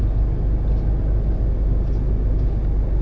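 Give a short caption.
Outdoor street ambience: a steady low rumble with a faint even hiss above it.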